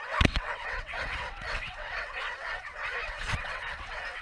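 A chorus of many Alaskan huskies yelping and barking at once, calls overlapping without a break, as a hitched sled team waits to run. Two sharp knocks cut through it, the louder one about half a second in.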